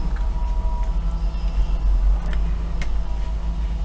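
A few faint, light ticks as a beading needle and thread are worked under a waxed cotton cord and through a stone bead, over a steady low hum.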